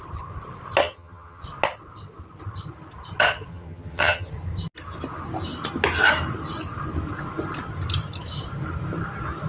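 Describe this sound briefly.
Knife cutting blocks of tofu into cubes.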